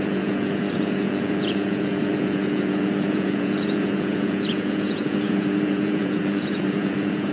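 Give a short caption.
Outdoor night ambience: a steady low hum under a soft hiss.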